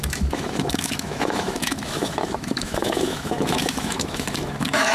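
Pieces of raw green mango pushed off a metal plate into thick curry: a run of irregular clatters and plops as they land.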